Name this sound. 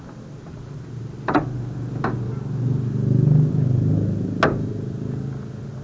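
vehicle engine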